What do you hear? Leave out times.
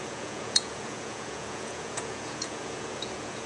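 Small metal clicks and ticks as a new brass needle valve seat is turned by hand into the top half of an International 460 tractor carburetor.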